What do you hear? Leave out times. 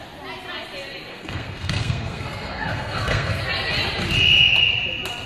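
Volleyball play in a school gym.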